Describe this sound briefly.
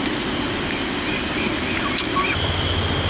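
Steady chorus of insects, a continuous high buzz, with a few faint clicks.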